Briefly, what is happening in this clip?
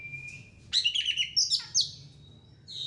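Oriental magpie-robin singing loudly, in rapid bursts of varied whistles and sharp down-slurred notes, with brief pauses between phrases.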